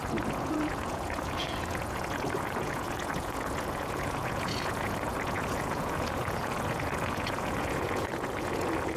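Fish and tomato broth simmering in a pan, bubbling steadily with many small pops.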